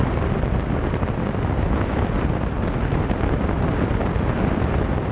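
Steady, loud wind rush buffeting the microphone of a camera on a BMW motorcycle at highway speed, dense in the low end, mixed with the bike's running and tyre hiss on the rain-soaked road.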